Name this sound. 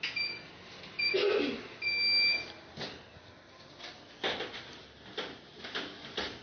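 treadmill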